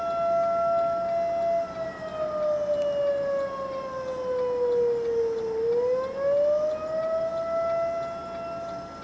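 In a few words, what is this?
warning siren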